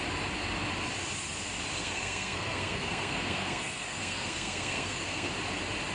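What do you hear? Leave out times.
Steady, even factory background noise, a constant rush without clear pitch or rhythm, holding the same level throughout.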